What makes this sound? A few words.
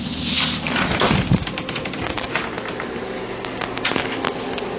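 thunks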